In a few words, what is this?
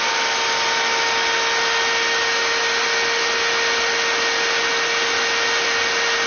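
router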